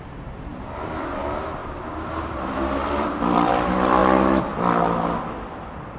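A motor vehicle's engine passing close by. It swells up to a loud peak, cuts out for a moment, comes back briefly, then fades into the traffic hum.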